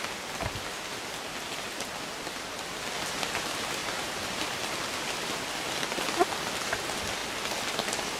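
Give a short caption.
Rain falling on forest foliage.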